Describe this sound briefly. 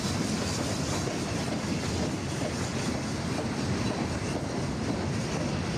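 A steam train passes close beneath, rumbling.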